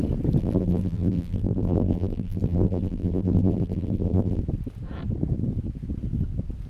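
Wind buffeting the microphone: a loud, uneven low rumble that rises and falls.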